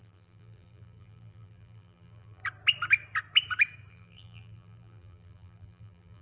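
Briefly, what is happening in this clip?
Lure-call recording of the songbird known in southern Thailand as nok dok taeng (นกดอกแตง).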